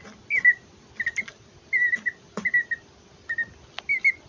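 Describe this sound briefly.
Peafowl chick peeping.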